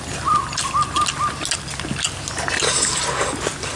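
People eating roasted quail up close: crunching and chewing, with a string of sharp clicks as the small birds are torn apart and bitten. A bird calls four short notes in the background in the first second or so.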